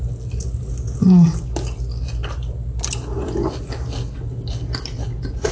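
Close-up chewing of a honey barbecue chicken wing, a bite and then wet mouth clicks over a steady low hum. About one and a half seconds in comes a short, loud vocal sound from the eater.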